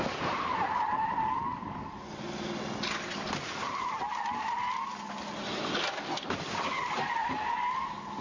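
Car tyres squealing in a skid, three wavering squeals of a second or two each with a few sharp knocks among them; the sound cuts off suddenly near the end.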